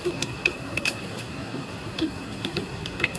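A wooden spoon scraping and tapping inside a plastic jar as soaked rice is knocked out into a pan of water, giving irregular small clicks and ticks with a wet squish.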